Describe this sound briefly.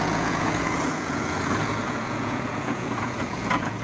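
Backhoe loaders' diesel engines running under load while digging and pushing soil, the engine note rising and falling as they work.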